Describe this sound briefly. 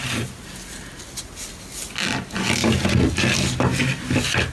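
Jute rope rubbing and rasping as it is pulled off its spool and wound around a glass bottle.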